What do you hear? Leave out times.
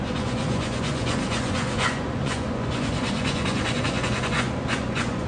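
Nail buffer block rubbing back and forth over a dip-powder nail, a steady fine scratchy rubbing of quick short strokes as the surface is smoothed.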